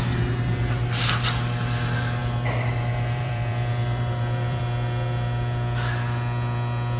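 Steady low electrical hum at mains frequency, with a couple of faint brief rustles.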